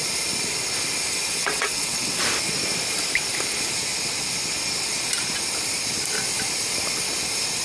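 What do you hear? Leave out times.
Steady sizzling hiss from a steaming frying pan of trout and vegetables, broken by a few sharp clicks of chopsticks against the pan and a metal mug.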